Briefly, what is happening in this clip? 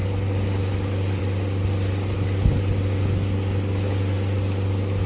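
Motorboat engine running at a steady drone.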